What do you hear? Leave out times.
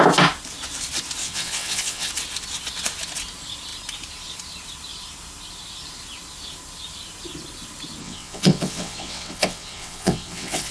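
Hand work on a cleaned aluminium small-engine carburetor: metal parts set down and knocked on a wooden bench.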